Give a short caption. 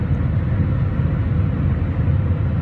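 Car driving at highway speed, heard from inside the cabin: a steady low engine and road rumble.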